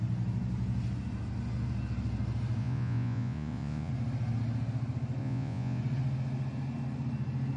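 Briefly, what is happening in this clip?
Diesel passenger train running past at a station, its engine rumbling.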